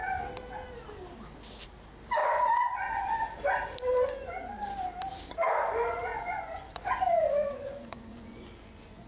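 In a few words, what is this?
dog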